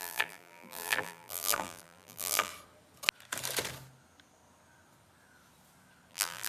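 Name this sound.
knife, noodle packet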